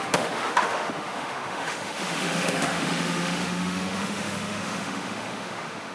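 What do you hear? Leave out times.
Street and traffic noise with a few sharp knocks.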